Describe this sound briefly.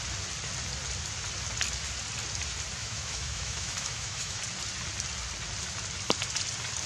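Rain falling on surfaces: a steady patter over a low rumble.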